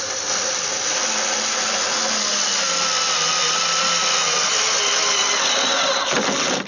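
Cordless drill driving a long screw through a metal bracket into a mailbox post, its motor running steadily with the pitch dropping slightly as the screw bites. It stops abruptly about six and a half seconds in, once the screw is home in the wood.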